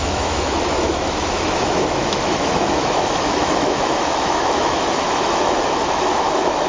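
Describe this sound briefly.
Class 47 diesel locomotive with its Sulzer twelve-cylinder engine working hard at full power.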